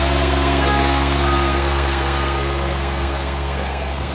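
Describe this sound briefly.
John Deere F935 front mower's diesel engine running steadily.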